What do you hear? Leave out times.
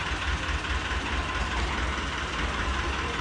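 1970 T-25 tractor's engine running at low speed with a steady, even low beat as the tractor drives slowly forward.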